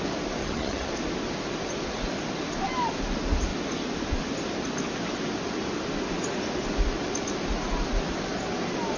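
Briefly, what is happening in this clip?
Steady rush of flowing river water.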